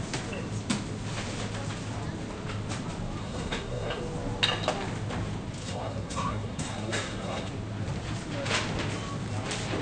Supermarket Ambience
Ambience of a Supermarket in Switzerland.
ambience, cash, cashier, cash-register, change, checkout, field-recording, grocery, market, money, people, shop, shopping, store, supermarket, wallmart